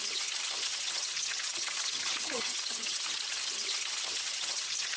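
Beef steaks frying in their own juices on an electric griddle (Abien Magic Grill), a steady sizzle with a dense crackle of spitting fat.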